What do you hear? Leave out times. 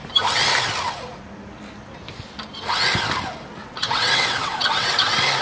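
A small electric motor, like a power tool's, is revved in three short bursts, its whine rising and falling in pitch; the last burst is longer and has several ups and downs.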